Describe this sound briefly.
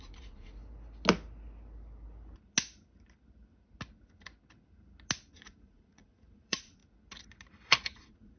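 Chisel-bladed hobby knife cutting into a plastic model-kit body.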